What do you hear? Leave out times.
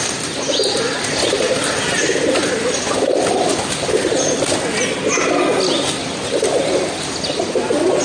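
Pigeons cooing over and over, with wing flaps as they jostle and flutter up while feeding on grain.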